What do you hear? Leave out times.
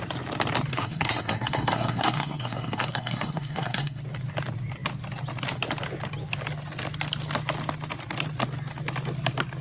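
Plastic toy dump truck loaded with oranges and pruning shears moving over grass and rough ground, giving a steady run of irregular clicks and rattles from its wheels and load.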